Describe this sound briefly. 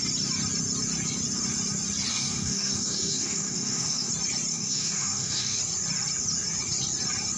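Insects chirring in a steady, high, fast-pulsing chorus.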